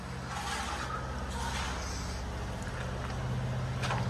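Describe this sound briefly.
A steady low engine drone from running machinery.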